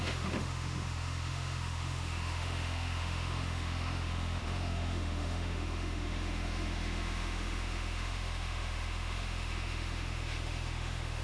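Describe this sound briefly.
Kawasaki Ninja H2's supercharged inline-four idling steadily, freshly refilled with oil.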